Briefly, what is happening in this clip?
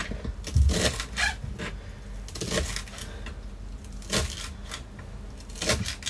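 Kitchen knife chopping fresh parsley on a plastic chopping board: short knocks of the blade on the board in irregular runs with pauses between them.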